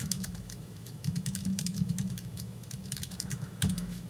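Typing on a computer keyboard: a faint, irregular run of key clicks over a low steady hum.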